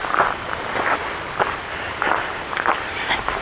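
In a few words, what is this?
footsteps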